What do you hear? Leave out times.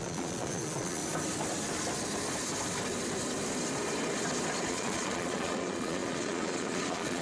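Bulleid Light Pacific steam locomotive hauling a rake of DMU coaches past at speed, wheels clattering over the rail joints. It swells to its loudest as the coaches go by and fades as the train draws away.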